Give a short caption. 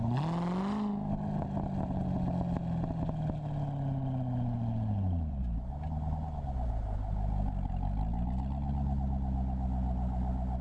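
Corvette V8 running through its stock NPP exhaust.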